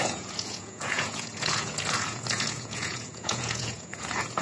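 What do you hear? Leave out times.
A hand mixing and squeezing a thick, crumbly batter of paneer, bread crumbs and besan in a plastic bowl, making irregular squishing, crackling strokes.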